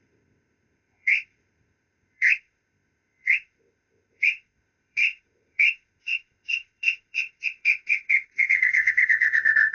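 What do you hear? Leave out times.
Handmade wooden tinamou call (pio) blown by mouth, its sound freshly reset after it had stopped sounding. It gives spaced whistled notes that speed up into a fast run falling in pitch.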